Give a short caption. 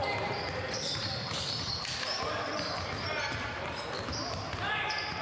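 Live basketball game in a gymnasium: a basketball bouncing on the hardwood court, with players shouting and calling out to each other, echoing in the hall.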